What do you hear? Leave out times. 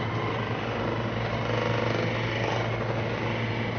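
Handheld percussive massage gun running steadily, pressed against the upper back and shoulders, its sound shifting a little as it is moved over the muscles.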